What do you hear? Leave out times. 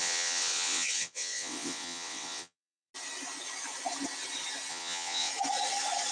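A handheld electric dryer blowing steadily on spray ink.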